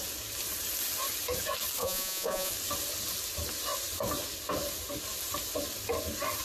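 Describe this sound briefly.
Bacon and sliced onions sizzling in a nonstick skillet, stirred with a wooden spatula that scrapes and taps against the pan at irregular moments.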